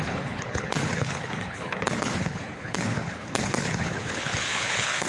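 Fireworks display: aerial shells bursting with a continuous crackle and a sharp bang every second or so, and a short whistle near the end.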